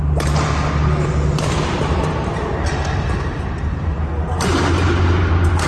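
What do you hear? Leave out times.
Badminton rally.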